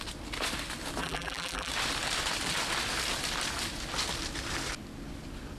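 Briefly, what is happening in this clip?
Footsteps crunching through dry leaf litter and leafy branches rustling as they are carried through undergrowth, a dense crackling.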